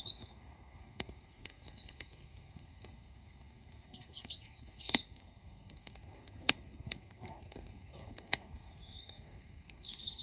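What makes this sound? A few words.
fire pit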